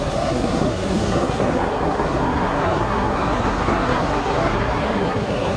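Steady drone of a camera drone's motors and propellers, heard from its onboard camera, with wind rushing over the microphone.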